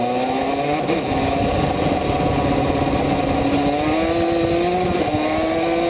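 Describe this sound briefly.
KZ2 kart's 125cc two-stroke shifter engine under hard acceleration, its pitch climbing and dropping back again and again as it revs through the gears and backs off.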